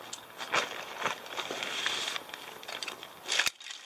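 Rustling and crinkling of lightweight backpack fabric and a stuff sack as hands rummage inside the pack and pull the sack out. A sharp click comes near the end.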